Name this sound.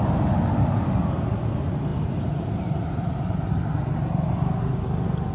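traffic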